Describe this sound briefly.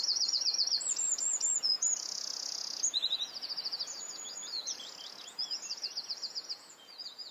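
Dawn chorus of several songbirds.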